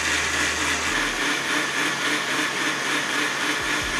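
Electric blender with a glass jar running steadily on its lowest speed, churning soft grated young coconut meat with coconut water, milk and sugar into buko juice.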